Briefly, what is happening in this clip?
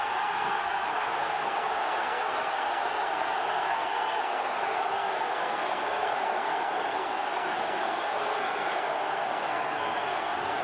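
Football stadium crowd noise: a steady, dense sound of many voices at once, with no single voice standing out.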